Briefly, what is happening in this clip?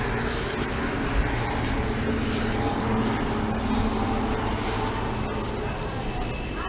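Steady low rumble of urban outdoor background noise, with faint voices now and then.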